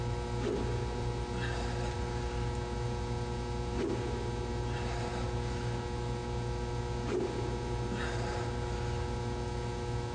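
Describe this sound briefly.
Golf club striking the turf hitting mat in repeated full swings.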